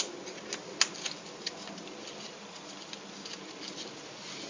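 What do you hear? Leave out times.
Small metal hex key clicking against and turning the clamp bolts of a bicycle's handlebar stem.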